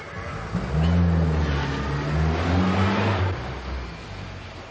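Small car engine of a Mini revving as it pulls away, rising about a second in, wavering up and down, then fading after about three and a half seconds.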